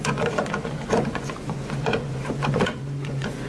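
Irregular plastic clicks and knocks as refill cartridges are handled and pushed into an HP Officejet Pro 8600's print-head carriage, with a sharper click about two and a half seconds in, over a steady low hum.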